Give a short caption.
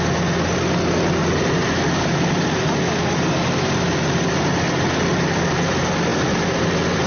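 Rice combine harvester's diesel engine running steadily under load while harvesting, heard from on board, together with the header reel and cutter bar at work.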